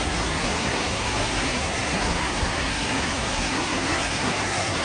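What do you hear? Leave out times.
Waterfall pouring into its pool: a loud, steady rush of falling water that does not let up.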